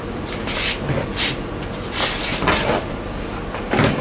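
Thick cardboard game boards being handled, sliding and scraping against each other in a few short swishes, with one sharp knock of board against board about four seconds in.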